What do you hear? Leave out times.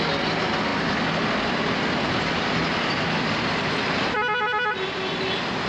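Busy street traffic with vehicle horns.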